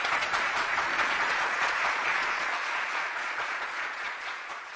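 Applause, many hands clapping together, steady and then fading away near the end.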